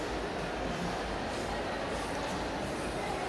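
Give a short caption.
Steady background din of a busy indoor shopping mall: a continuous rumble and murmur with indistinct voices, unbroken by any distinct event.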